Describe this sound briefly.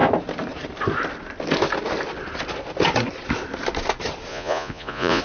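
Cardboard shipping box being opened by hand: scrapes and knocks of the flaps and lid.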